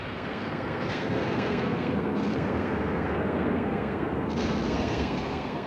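Dense, continuous rumble of bombing explosions, with no separate single blasts standing out. Its tone shifts abruptly a few times.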